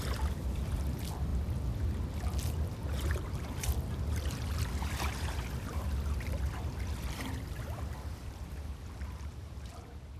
cologne, rhine side, on a swimming dockstation
on a swimming dock for ships - the rhine and the metall construction
social ambiences/ listen to the people - in & outdoor nearfield recordings